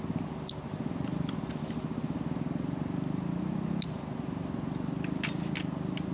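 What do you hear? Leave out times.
A motor vehicle engine running steadily, with a low pulsing hum. A few sharp clicks sound over it.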